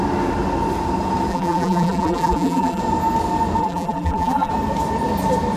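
Metro train running past behind platform screen doors, a steady rumble with a steady high whine through it.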